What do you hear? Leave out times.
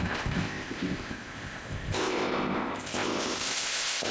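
Nico Time Rain 30 mm firework cake firing its shots.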